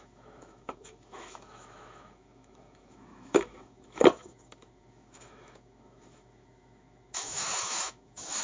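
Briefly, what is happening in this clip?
Airbrush spraying in short hissing bursts, about seven of them.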